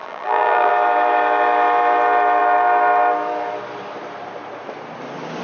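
Locomotive air horn sounding one long blast of about three seconds, a chord of several steady tones, as the train approaches. After the blast, the approaching train's rumble grows louder.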